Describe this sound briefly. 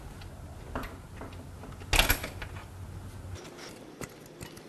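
Scattered light metal clinks and taps as the S54 engine's connecting rod bearing parts and hand tools are handled during bearing removal.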